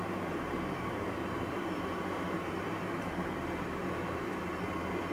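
Steady simulated jet engine and airflow noise from a Boeing 737 flight simulator's cockpit sound system on final approach: an even rushing drone with a constant hum underneath.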